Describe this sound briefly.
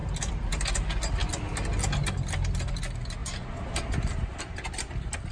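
TGB Blade 550 ATV's single-cylinder four-stroke engine idling steadily.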